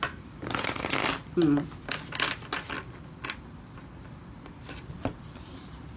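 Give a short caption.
Tarot cards being shuffled and handled.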